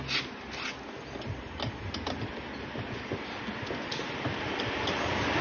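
Scattered light clicks and taps of hands and tools working at the plastic inner door panel of a Chevrolet Cobalt, around the door handle recess.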